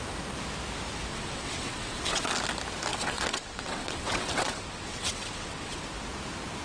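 Plastic sheeting crinkling as it is handled: a flurry of crackles from about two to four and a half seconds in, with one more shortly after, over a steady hiss.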